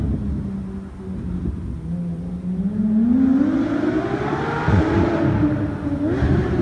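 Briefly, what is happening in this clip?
Porsche 911 GT3 flat-six with an IPE exhaust revving and driving.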